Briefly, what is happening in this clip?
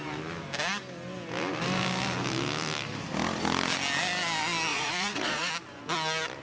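Several dirt bikes running on a motocross track, their engines revving up and down as they ride.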